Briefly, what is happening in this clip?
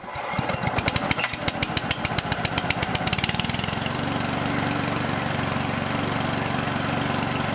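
Walk-behind lawn mower's Sanli overhead-valve four-stroke engine starting on choke and running.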